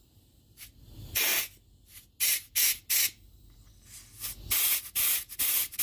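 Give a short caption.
Compressed air blow gun blasting cleaning water out of an ATV carburetor body fresh from the ultrasonic cleaner.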